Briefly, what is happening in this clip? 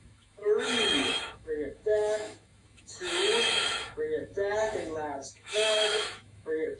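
A man's heavy breathing while straining through one-arm dumbbell kickbacks.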